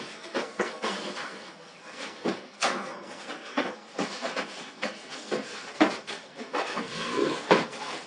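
Irregular knocks and rattles of a wire-mesh cage panel over a breathy hiss, as a tiger moves about and pushes against it.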